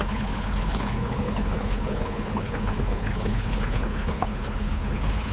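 Jeep Wrangler engine running steadily with a low, even hum as it crawls slowly over a rocky trail, with a few light clicks scattered through.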